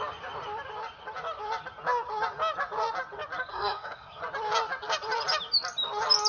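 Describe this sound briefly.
Canada geese honking repeatedly.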